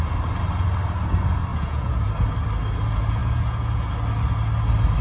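Jeep engine running with a steady low rumble under the load of a recovery pull in snow, growing slightly louder about halfway through.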